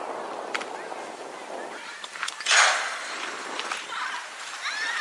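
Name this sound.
softball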